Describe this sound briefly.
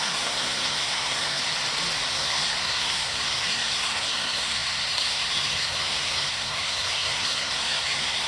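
HO scale model freight train rolling past on the track: a steady noise of the car wheels on the rails, with the hum of the locomotive motors.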